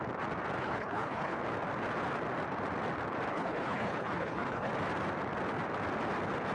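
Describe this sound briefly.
Wind rushing over the microphone of a rider on a moving Suzuki Smash 115 motorcycle, with road noise: a loud, steady roar and no distinct engine note.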